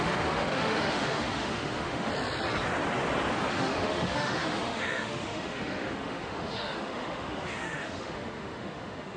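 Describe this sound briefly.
Ocean waves washing steadily.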